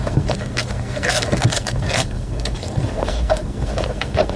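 Handling noise as a padded fabric-covered foam mask is pressed and worked into the plastic frame of DJI FPV goggles: soft rustling and scuffing with many small clicks and taps, busiest between about one and two seconds in.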